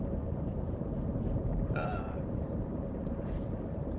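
Minivan driving at about 40 mph, heard from inside the cabin: a steady low road and engine rumble. A brief vocal sound comes from the driver about two seconds in.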